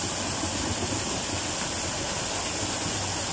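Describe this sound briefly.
Small waterfall: thin streams of water falling over a rock face and splashing into a shallow pool, a steady, even hiss.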